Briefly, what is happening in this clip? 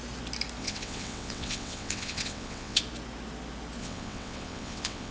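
Light clicks and taps from handling small radio-control car parts and a hand tool.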